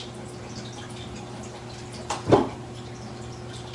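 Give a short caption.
West Highland white terrier and Scottish terrier puppy playing.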